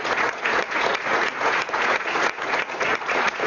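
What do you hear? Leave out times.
Audience applauding in a lecture hall.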